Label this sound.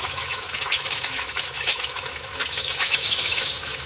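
frying food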